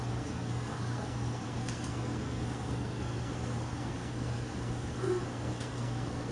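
Steady low hum with an even background of room noise, with no clear event standing out.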